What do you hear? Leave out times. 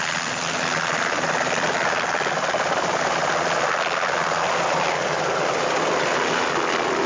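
Small helicopter running with its main rotor turning.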